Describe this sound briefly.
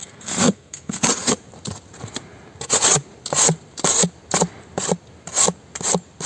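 Tonife Nova fixed-blade knife, an 8Cr14MoV drop-point blade, slicing thin strips off the edge of a sheet of corrugated cardboard.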